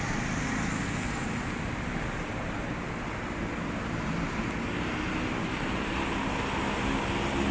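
Steady city road traffic noise: a continuous low rumble of passing cars.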